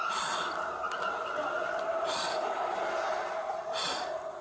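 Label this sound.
breathing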